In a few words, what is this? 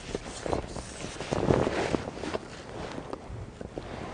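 fish splashing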